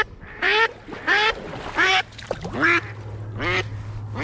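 Live hen decoy duck of mallard type quacking in a loud series of about seven quacks, evenly spaced. This is the decoy hen calling, which draws drakes in to the hunter.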